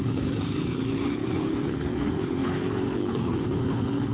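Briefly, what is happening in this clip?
Motorcycle engine running under way, its note rising and falling with the throttle, over steady wind and road rush.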